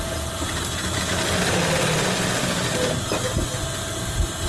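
Industrial sewing machine running steadily as it stitches a dart into a fabric panel, with a few light knocks near the end.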